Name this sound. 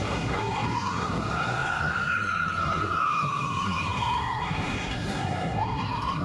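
siren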